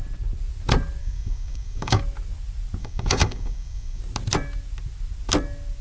Sound effects > Vehicles
Ford 115 T350 - AC knob rotating
Tascam, A2WS, SM57, T350, FR-AV2, Vehicle, Single-mic-mono, Ford, Van, August, 2003, France, 2025, Mono, 2003-model, Old, Ford-Transit, 115